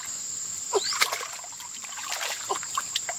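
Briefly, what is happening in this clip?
Hands splashing and groping in shallow muddy water to catch fish, with irregular splashes and trickles of water running off the hands. A steady high thin whine runs underneath.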